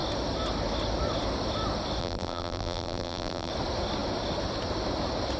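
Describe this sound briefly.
Riverside outdoor ambience.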